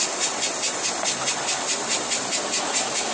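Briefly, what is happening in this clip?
Model train running on its layout.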